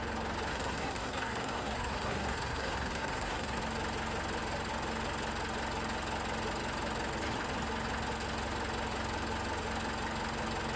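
Forklift engine running steadily at idle, an even, unchanging engine sound.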